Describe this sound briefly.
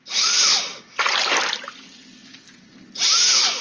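Dyson cordless handheld vacuum's motor triggered in short bursts: each time it spins up with a high whine and a strong rush of air.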